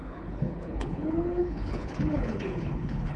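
Stannah passenger lift mechanism heard from inside the car: a click about half a second in, then two short whines that bend up and down in pitch, and a sharp knock near the end.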